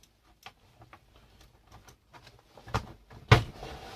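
Light scattered clicks and taps of a screwdriver and plastic circuit breakers being worked loose from a fuse box, with a sharp click about three seconds in and a louder knock half a second later.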